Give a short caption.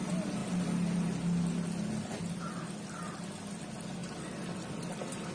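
Steady rush of water churning from a homemade PVC venturi aerator running underwater in a fish pond, driven by a pump.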